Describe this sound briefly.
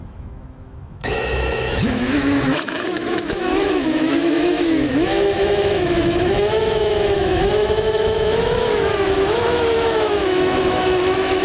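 Six-inch FPV racing quadcopter's four brushless motors and props, heard from its onboard camera. They whine loudly, the pitch rising and falling with every throttle change.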